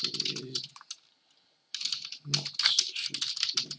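Typing on a computer keyboard: quick runs of keystrokes, with a pause of about a second partway through before the typing resumes.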